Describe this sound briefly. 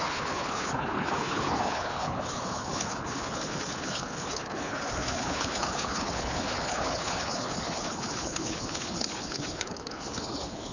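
Aerosol spray paint can hissing in long sprays as lines are painted, the tone of the hiss shifting as the can sweeps along, with a few brief breaks.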